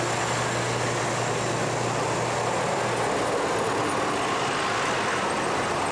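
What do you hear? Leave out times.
Diesel farm tractors driving past one after another in a slow procession, their engines running steadily and overlapping.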